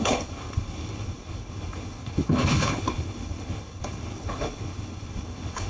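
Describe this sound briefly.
Small plastic toy bins and cups being handled and set down on a hard floor: irregular light clicks and knocks.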